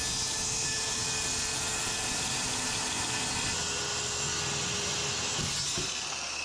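Corded circular saw cutting across a sheet of plywood: a steady motor whine over the noise of the blade in the wood. About six seconds in, the cut ends and the saw's pitch falls as it spins down.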